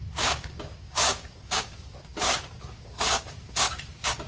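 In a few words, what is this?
machete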